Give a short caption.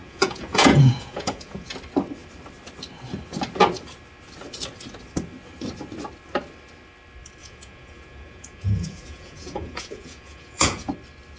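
Hands handling a plastic wiring connector and washer-pump parts under a truck's hood.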